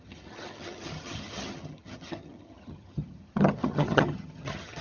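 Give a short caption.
Nylon fabric rustling as a black stuff sack is packed with gear and closed. Irregular knocks and thumps throughout as items and the sack bump against a plastic truck-bed liner.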